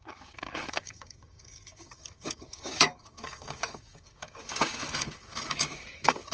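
Irregular clicks, taps and rustling from small plastic and metal electrical parts and wires being handled. It grows busier after about four seconds.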